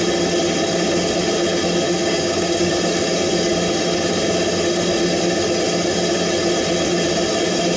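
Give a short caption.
Mazak Variaxis i-700T multitasking machine running.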